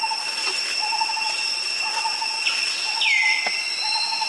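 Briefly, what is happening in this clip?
Woodland ambience.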